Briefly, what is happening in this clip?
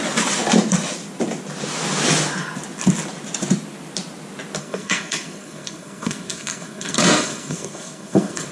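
Cardboard box being opened by hand: a blade slitting the packing tape, the tape peeled off and the cardboard flaps pulled open.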